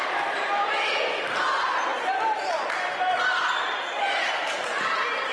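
Basketball dribbled on a hardwood gym floor, over a continuous hubbub of crowd and player voices echoing in a large gym.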